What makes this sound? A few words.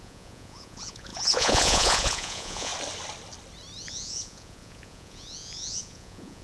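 wood duck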